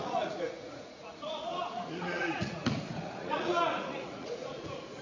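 Live football-match sound from the pitch: voices of players and onlookers calling out, with a few sharp thuds of the ball being kicked, the loudest about two and a half seconds in.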